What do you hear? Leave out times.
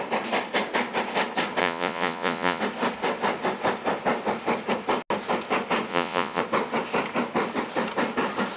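Steam locomotive hauling a passenger train.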